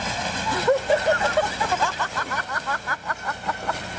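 A person laughing, a quick run of high-pitched giggles from about two seconds in.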